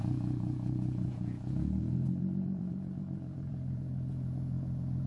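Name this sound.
car exhaust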